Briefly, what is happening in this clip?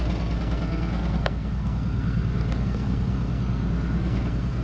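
Suzuki Carry DD51T kei truck's small three-cylinder engine idling steadily, heard from inside the cab.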